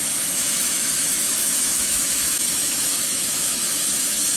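Steady hiss from a camp stove with a pan of food cooking on it.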